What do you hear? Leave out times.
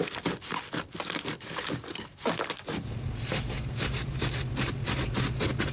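Slime being pressed and squished by hand.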